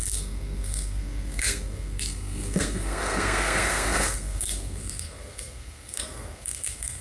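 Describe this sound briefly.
A baby macaque biting and chewing a raw cucumber: scattered crisp crunching clicks.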